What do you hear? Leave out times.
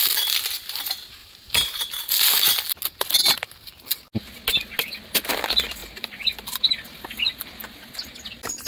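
Hands at work on food: rustling and scraping.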